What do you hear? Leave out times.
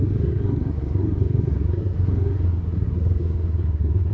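Kawasaki KRX side-by-side's engine running steadily at low revs while crawling over a rocky trail, its pitch rising and falling a little as the throttle changes.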